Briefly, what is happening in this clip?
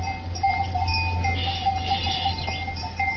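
Livestock bells on a flock of sheep and goats jingling and clanking steadily as the animals graze and move.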